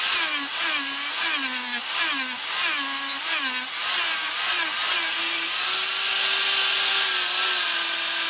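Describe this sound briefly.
Angle grinder grinding the steel head of an old hammer clamped in a vise: a loud grinding hiss over a motor whine whose pitch wavers as the disc is pressed on and eased off.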